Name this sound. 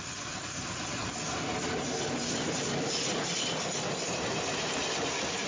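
steam locomotive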